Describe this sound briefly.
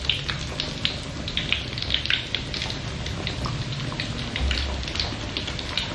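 Chicken nuggets deep-frying in hot oil in an aluminium wok.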